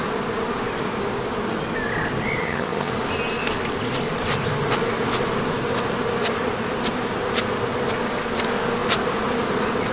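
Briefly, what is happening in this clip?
Honeybees of an open hive buzzing steadily while a bee brush sweeps them off a brood frame, with faint scattered ticks.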